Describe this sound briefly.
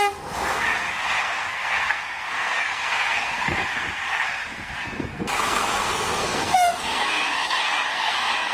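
Locomotive-hauled passenger trains running past, with a loud rumble and wheel noise.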